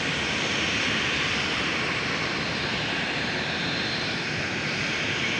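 Southwest Airlines Boeing 737 arriving, its jet engines giving a steady rushing noise with a faint high whine about midway.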